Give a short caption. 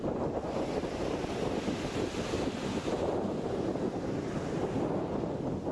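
Wind buffeting the microphone over the wash of surf breaking on the shore, rising and falling in gusts.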